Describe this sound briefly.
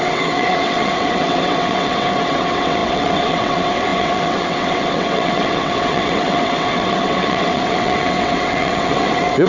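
Cam grinder running steadily while finish-grinding a main bearing journal on a Viper V10 camshaft under flowing coolant: a steady machine whine made of several fixed tones.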